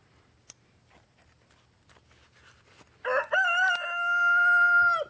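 A rooster crowing once: one long call of about two seconds, starting about three seconds in, rising at the start and then held level, loud.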